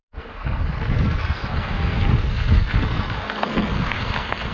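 Wind buffeting the microphone over the rolling noise of a mountain bike on a trail, with scattered small rattles and clicks. The sound cuts out completely for an instant just after the start.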